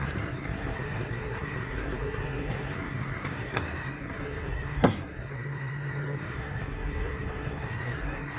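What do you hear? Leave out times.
Tow truck's engine running steadily.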